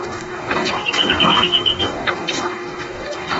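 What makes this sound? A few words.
animal chirp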